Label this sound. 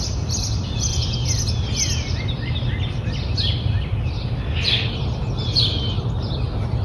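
birds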